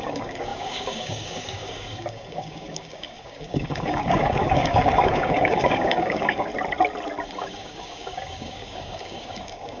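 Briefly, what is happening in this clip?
A scuba diver breathing through a regulator underwater: a short hissing inhale.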